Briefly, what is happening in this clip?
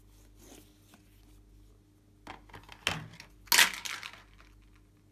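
Hands handling plastic containers and a cardboard makeup palette: light taps, clicks and rustles.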